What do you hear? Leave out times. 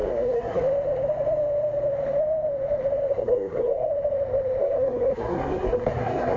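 Mitsubishi L200 pickup driving hard through mud close past, its engine revving with the pitch wavering up and down.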